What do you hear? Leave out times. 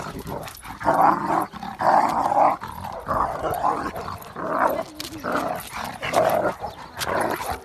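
A black German Shepherd and an American Staffordshire Terrier growling at each other in rough play-fighting.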